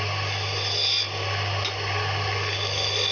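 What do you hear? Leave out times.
Wood lathe running with a steady motor hum while a turning tool cuts the spinning wooden spindle, a continuous rasping scrape.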